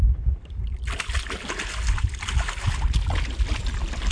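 A large hooked perch thrashing at the water's surface beside the boat, splashing hard from about a second in, over a low rumble of wind on the microphone.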